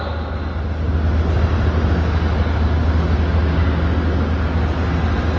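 Water jet spraying across a soaked, soapy silk rug, a steady hiss and splash of water over a constant low motor hum.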